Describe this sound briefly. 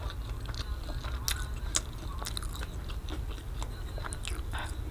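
Close-up chewing of spicy fried flat rice noodles (kwetiau).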